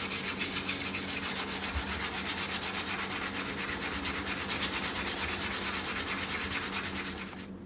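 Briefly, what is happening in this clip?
Brush scrubbing a rusty steel karambit blade with rapid back-and-forth strokes. It runs in two long bouts.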